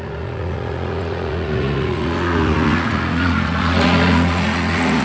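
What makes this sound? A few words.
dove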